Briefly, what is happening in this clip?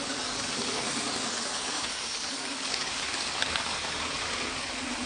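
Model railway train running on the layout: a steady whirring rumble from the small electric motor and the wheels on the track, with a hiss over it.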